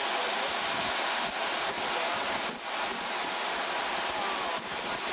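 Sea surf churning and washing: a steady rushing of breaking water that starts abruptly and holds throughout.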